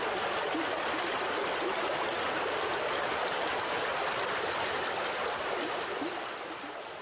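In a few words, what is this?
stream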